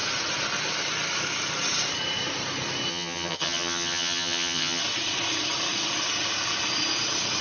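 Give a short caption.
Belt grinder running and grinding a steel blade.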